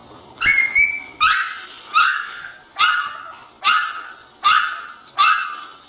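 A puppy barking in a string of short, high-pitched yaps, about nine of them, roughly one every three quarters of a second, starting just under a second in.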